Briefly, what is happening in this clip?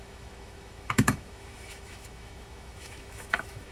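Small clicks and taps of a spinning fishing reel's parts and a screwdriver being handled.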